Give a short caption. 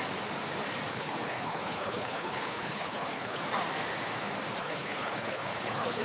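Steady rushing noise with faint voices now and then.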